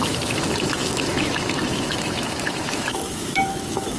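Chopped onions frying in hot oil in a clay pot, a steady sizzle with small crackles. From about two and a half seconds in, a few sharp clicks ring out as a spatula stirs against the clay pot.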